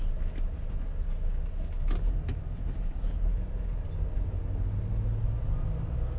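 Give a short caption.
Volvo FH 460 truck's 13-litre six-cylinder diesel engine running steadily on the move, a deep low rumble.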